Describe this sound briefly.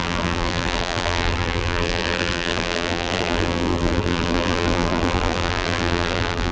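Small waves washing up and draining back on a sandy shore.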